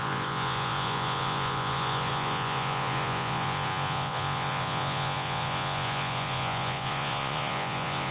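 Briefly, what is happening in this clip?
Pneumatic needle scaler hammering on the cast iron column of a Bridgeport milling machine, stripping the old paint.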